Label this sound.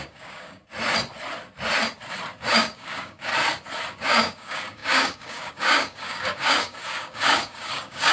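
hand saw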